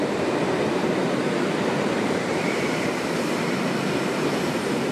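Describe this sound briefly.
A Sydney Trains K-set double-deck electric train runs into an underground platform with a loud, steady rumble of wheels and motors, echoing in the station.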